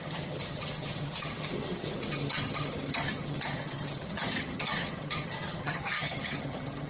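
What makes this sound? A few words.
griddle frying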